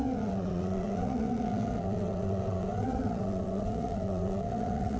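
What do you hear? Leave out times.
Brushless motors and propellers of an FPV quadcopter whining, heard from the onboard camera, the pitch rising and falling with the throttle.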